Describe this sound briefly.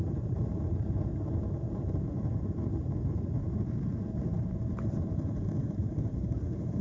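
Cabin noise behind the wing of a Boeing 777-300ER during its initial climb after takeoff: the GE90-115B turbofans at climb thrust, a steady low sound that does not change.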